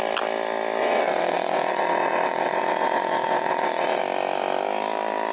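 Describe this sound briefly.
Sailboat's engine running steadily while motoring.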